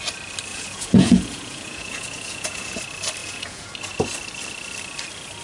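A single dull knock about half a second in, as a soap-batter container is set down or picked up on the tabletop, followed by a few light clicks of handling. A faint steady high whine comes and goes underneath.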